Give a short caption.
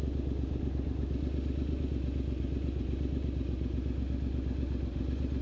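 Triumph Scrambler 900's 900 cc parallel-twin idling steadily through an aftermarket ZARD exhaust, a low, even pulse at constant level.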